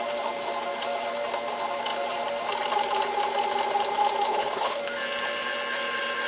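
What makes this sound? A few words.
3D printer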